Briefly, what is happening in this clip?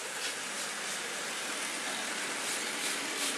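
Model train rolling along the layout's track: a steady rush of small metal wheels on rails.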